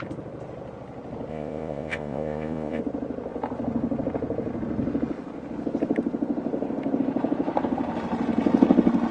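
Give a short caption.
Tandem-rotor Chinook helicopter flying over.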